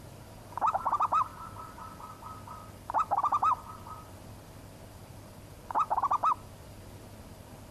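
Zebra dove (perkutut) cooing: three phrases a few seconds apart, each a quick run of rolling, looping notes. The first two are followed by softer repeated notes.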